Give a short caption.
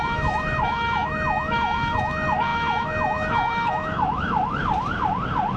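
Ambulance siren heard from inside the moving ambulance: a fast warbling pattern.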